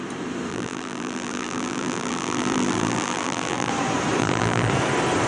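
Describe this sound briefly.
Volvo R100 rigid dump truck driving toward and past close by, its engine running and growing steadily louder as it nears.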